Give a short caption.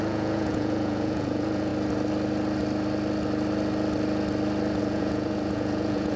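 Briggs & Stratton Classic push-mower engine running steadily.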